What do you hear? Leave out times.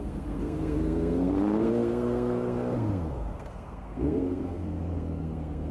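Kawasaki Z900's inline-four engine being revved, several quick throttle blips and one longer rev that falls away.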